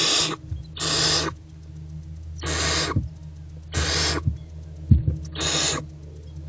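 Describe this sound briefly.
Barn owlets giving a long series of rasping hiss calls.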